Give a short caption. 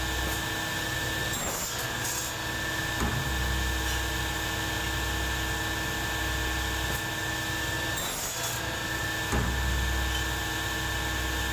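A power tool running steadily at a workbench, giving a constant whine over a grinding, hissing noise. A few brief knocks and short changes in the running break it.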